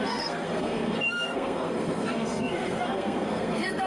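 Vintage R1/R9 subway cars running into an underground station: a loud, steady rumble of wheels on rail, with a brief high squeal about a second in.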